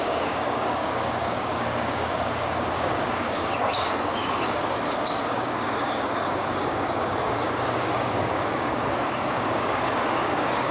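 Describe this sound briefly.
Steady, high-pitched trilling of insects over a constant background hiss, with a few brief chirps scattered through.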